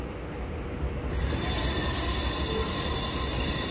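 Chennai EMU suburban electric train running, heard from its open doorway: a steady low rumble of the wheels on the track. About a second in, a loud high hiss starts suddenly and carries on.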